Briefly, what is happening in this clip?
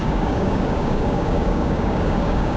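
Steady road and engine noise heard inside the cabin of a car moving at speed, a continuous low rumble.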